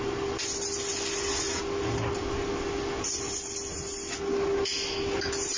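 Stick (arc) welding on a steel bird-cage frame: the electrode's arc hisses and crackles in three short bursts of about a second each, as tack welds are struck.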